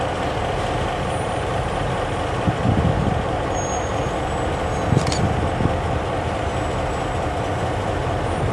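Diesel switcher locomotives, an EMD SW14 and SW1200, idling at a standstill with a steady engine rumble.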